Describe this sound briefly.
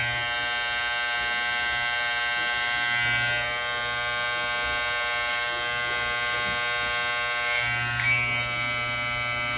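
Corded electric hair clippers running with a steady buzz as they cut a client's hair.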